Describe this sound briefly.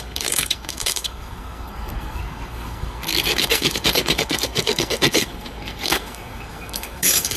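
Flint arrowhead being worked by hand on a leather pad: quick runs of scratchy strokes as the edge is rubbed with an abrading stone, and single sharp clicks as small flakes pop off under a pressure flaker.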